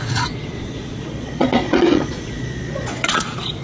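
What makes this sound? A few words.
spoon and bowl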